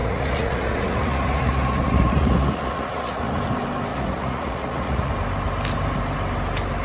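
Farm tractor engine idling steadily, with a brief louder rumble about two seconds in.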